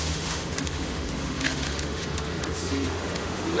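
Brown paper wrapping crinkling in short, scattered crackles as a parcel is cut open with a knife, over a steady low rumble of road traffic.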